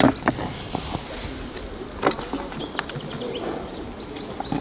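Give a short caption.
Kitchen knife cutting a bell pepper on a wooden cutting board: irregular sharp knocks of the blade striking the board.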